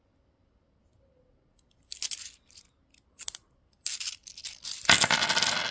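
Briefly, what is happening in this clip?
50p coins clinking as they are handled and set down, a few sharp clicks at a time, with a quiet pause in between.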